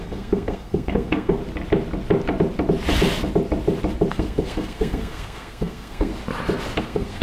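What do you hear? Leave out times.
Soft cloth rubbing back and forth over a subwoofer's glossy piano-black plastic top, buffing off dried Brasso polish.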